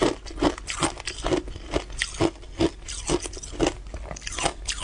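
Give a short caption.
Close-up crunching and chewing of a block of ice coated in matcha powder: many rapid, irregular cracking crunches as it is bitten and chewed, with a few louder snapping bites.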